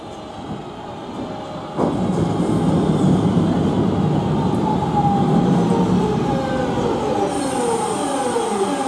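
Class 323 electric multiple unit running into the platform, its wheels and running gear noise growing louder about one and a half seconds in. In the last few seconds its traction motors whine in several falling tones as it slows.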